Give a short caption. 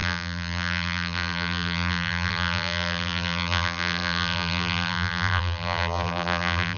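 Align T-Rex 600E Pro electric RC helicopter in flight: the rotor blades make a steady low hum and the electric motor and gears whine. The whine rises and falls as the helicopter manoeuvres.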